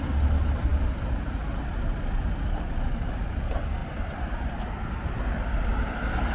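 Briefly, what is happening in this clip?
Road traffic.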